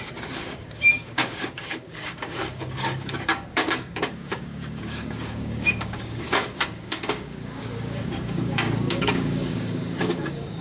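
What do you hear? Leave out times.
Flat steel strip clinking and clanking against a hand scroll-bending jig as it is levered round into a scroll.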